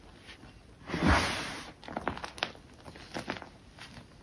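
Crunchy reformed gym chalk crumbled in the hand: a soft crunching rush about a second in as a handful breaks and pours, followed by small crackles as crumbs and powder fall.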